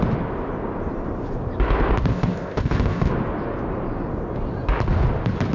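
Holiday fireworks salute volleys: clusters of sharp bangs from bursting shells, one just at the start, a longer run about one and a half seconds in and another about four and a half seconds in, over a steady low rumble.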